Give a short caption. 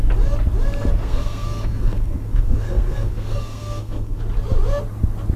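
A small motor whirring in many short whines, one after another, over a steady low hum.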